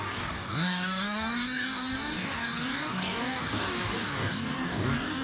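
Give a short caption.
Several RC race cars' small two-stroke engines racing together, many pitches overlapping and rising and falling as each one revs and backs off.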